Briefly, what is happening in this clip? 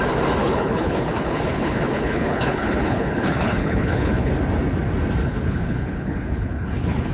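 R68 subway train accelerating out of the station and passing close by: a steady rumble of wheels and motors with clickety-clack over the rail joints and brief wheel squeal.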